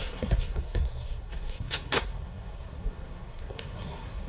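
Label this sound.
vinyl wrap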